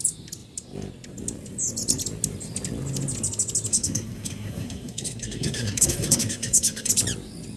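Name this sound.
bird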